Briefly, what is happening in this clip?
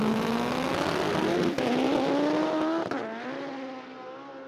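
Drag race cars, one a white Fox-body Ford Mustang, launching and accelerating hard down the strip, engine pitch climbing and dropping back with each gear shift as they pull away and fade.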